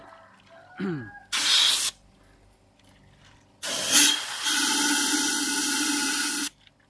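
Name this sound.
spray gun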